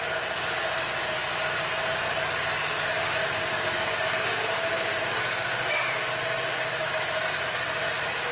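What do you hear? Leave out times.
A 2005 Honda Helix 250 scooter's single-cylinder four-stroke engine idling steadily.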